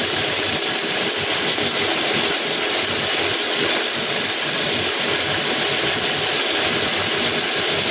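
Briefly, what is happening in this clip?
Wood lathe running steadily while a hand-held chisel cuts the spinning wooden spindle.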